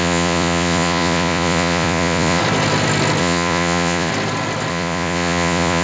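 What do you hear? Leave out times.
Ursus C-360's three-cylinder diesel engine running steadily under load while pulling a plough through the field, heard from the driver's seat.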